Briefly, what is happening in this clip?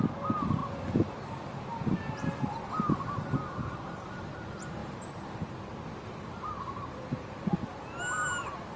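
Young long-tailed macaque cooing.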